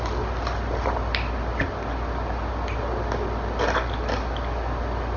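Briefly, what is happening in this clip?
Close-up eating sounds: scattered soft clicks and wet mouth noises of chewing, with fingers handling fried chicken strips and fries, over a steady low hum.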